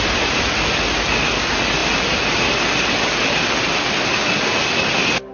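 Handheld electric angle grinder running steadily against marble, a loud hissing grind with a steady high whine. It stops abruptly near the end.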